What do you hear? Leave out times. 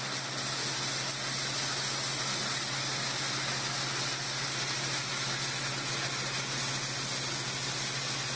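A seed-cleaning gravity table running steadily as soldier beans feed onto its deck. It makes a constant machine hum with an even hiss over it.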